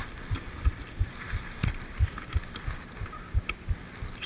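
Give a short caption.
Mountain bike rolling down a rough dirt trail, heard from a handlebar-mounted camera: tyre noise on dirt and leaves.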